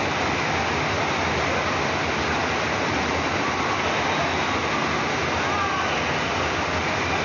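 Steady loud rush of water pouring up an artificial surf-wave machine, with a low hum underneath.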